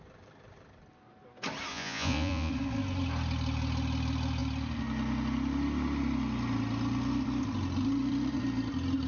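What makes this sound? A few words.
car engine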